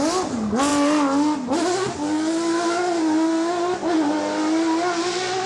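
Porsche 997 GT3 rally car's flat-six engine accelerating hard out of a corner, its pitch climbing and dropping twice in quick upshifts in the first two seconds, then holding a steady, slowly rising note as it pulls away.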